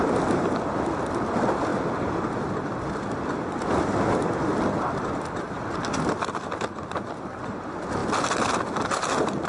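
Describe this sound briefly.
Steady, rumbling ambient noise of a live game, swelling and dipping, with a few sharp knocks.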